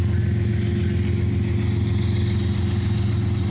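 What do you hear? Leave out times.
CN diesel locomotives hauling a double-stack intermodal container train past at close range, picking up speed. A heavy steady engine drone runs under the rumble of the container well cars.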